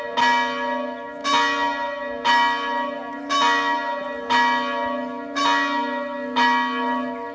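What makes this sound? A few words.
church bell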